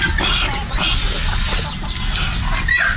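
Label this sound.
rooster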